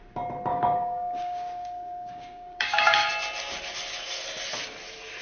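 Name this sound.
stone block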